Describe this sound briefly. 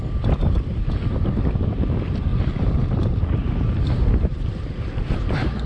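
Strong wind buffeting the microphone, over choppy sea water splashing around a jet ski.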